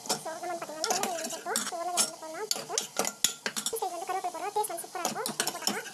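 A steel spoon stirring and scraping a thick ground paste in a pan, with repeated sharp clinks against the pan and squeaky scraping tones over a light sizzle.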